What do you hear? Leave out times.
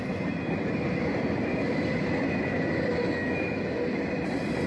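Double-stack intermodal freight cars rolling steadily past a grade crossing. The wheels squeal on and off over a continuous rumble and clack of wheels on rail.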